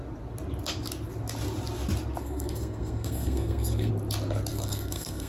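A wrapped tarot-style card deck being unwrapped by hand: scattered snips, clicks and crinkles of the wrapping, over a low rumble of handling.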